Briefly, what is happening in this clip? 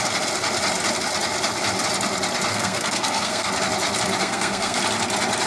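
Massey Ferguson 1035 DI tractor's three-cylinder diesel running at working speed, driving a front-mounted wheat reaper whose reciprocating cutter bar and conveyor give a fast, dense clatter.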